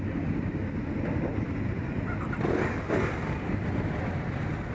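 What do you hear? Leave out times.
Several motorcycle engines idling together, a steady low rumble.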